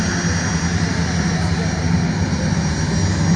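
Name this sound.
propeller aircraft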